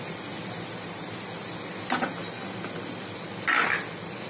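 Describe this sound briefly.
Pieces of dough deep-frying in hot oil in a metal kadhai with a steady sizzle, while a metal slotted ladle stirs them and clinks and knocks against the pan now and then.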